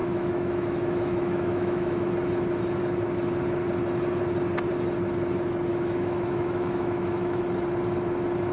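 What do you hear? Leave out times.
1994 TMC RTS transit bus with a Detroit Diesel Series 50 four-cylinder diesel and Allison V-731 transmission, running steadily with a strong hum that holds one pitch, with no gear changes or revving.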